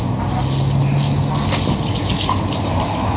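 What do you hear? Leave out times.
Water dripping and squishing from a soaked carpet as it is rolled up on stone paving.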